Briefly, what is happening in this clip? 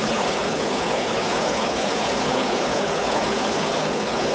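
Seaplane's turboprop engines running steadily, heard loud from inside the cabin as the floatplane moves on the water.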